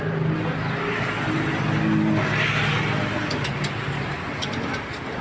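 A motor engine hum that swells to its loudest about two seconds in and then slowly fades, with a few faint clicks near the end.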